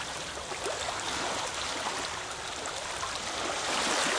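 Small seawater waves lapping and washing over a sandy shore, with a soft fizz as the water runs back through the sand; the wash swells up near the end.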